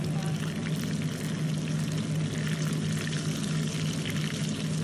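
Cornstarch-coated shrimp deep-frying in a small pot of oil, bubbling and crackling steadily, over a steady low hum.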